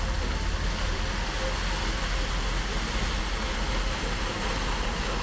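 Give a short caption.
Concrete mixer truck discharging into a bored pile: the truck engine drones while wet concrete rushes out of the turning drum and down the chute into the tremie pipe, a loud, steady rushing noise.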